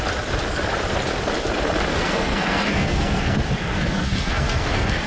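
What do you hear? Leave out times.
Wind buffeting the microphone of a camera on a mountain bike running downhill, over a steady low rumble of tyres on a dirt trail, with scattered knocks and rattles.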